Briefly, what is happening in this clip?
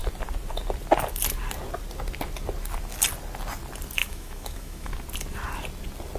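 Close-miked eating of a soft crepe roll cake with whipped cream: chewing and wet mouth sounds, with many irregular small clicks and smacks throughout.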